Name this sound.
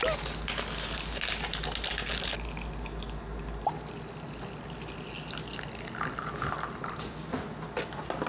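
water pouring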